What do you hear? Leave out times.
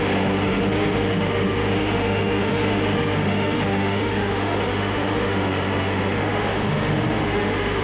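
John Deere 1-series compact tractor's three-cylinder diesel engine running at a steady pace as the tractor drives, heard close from the operator's seat.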